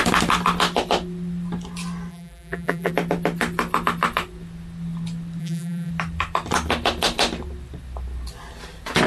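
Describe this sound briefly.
Hand tools working the screws of a Yamaha PW80 engine.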